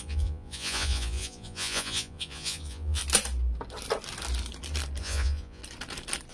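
Clear plastic accessory bags crinkling as they are handled, in irregular bursts with dull low thumps, growing quieter near the end.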